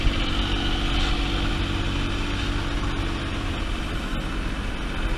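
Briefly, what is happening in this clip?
Honda four-stroke outboard motor on a sailboat's stern running steadily while the boat motors along.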